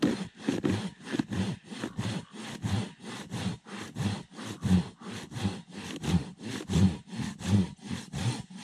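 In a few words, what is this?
handsaw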